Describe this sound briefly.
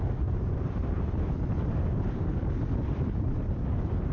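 Motorcycle being ridden, heavy wind noise on the microphone over the engine, whose note shifts in pitch a few times.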